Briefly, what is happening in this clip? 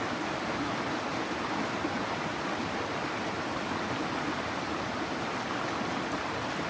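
Small creek cascade falling and splashing over rocks, a steady, even sound of running water.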